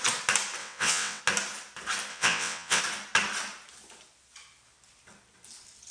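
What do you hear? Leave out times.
Corded drill with a paddle mixer churning thin-set mortar and water in a plastic bucket.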